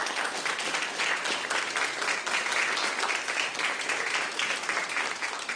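Audience applauding, many hands clapping together at the close of a lecture, holding steady and cutting off suddenly at the end.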